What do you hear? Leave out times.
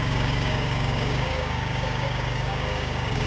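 Engine running steadily.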